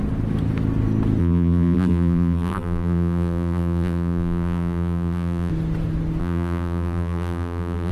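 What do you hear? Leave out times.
Motorboat engine running steadily on the lake.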